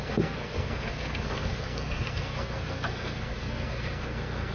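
Steady low hum of boat machinery, with one sharp click about half a second in.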